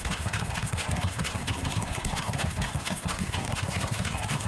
Bodalla NSW, Australia - Bodalla NSW, machine sounds at fair
Vintage portable steam and petrol engines on display at school fair.
- pumps shift water around tanks, flywheels spin, belts slap and flail
- owners wander about the machines: starting, stopping & adjusting
- near chatter of crowd & phasing sounds from buskers in distance